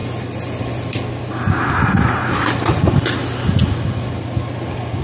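A few sharp, irregular clicks and small knocks from handling the fence charger's wiring and plastic case on the workbench, over a steady low hum.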